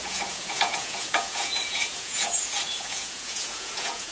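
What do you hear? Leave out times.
Irregular light metallic clicks and ticks as a welding turntable and its clamp are handled and adjusted.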